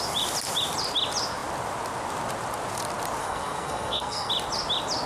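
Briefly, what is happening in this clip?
A small bird singing.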